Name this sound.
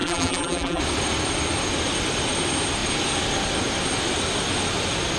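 helicopter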